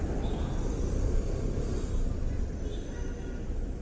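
Suzuki Burgman Street 125 scooter's single-cylinder engine running while riding slowly in city traffic, a steady low rumble mixed with road and traffic noise.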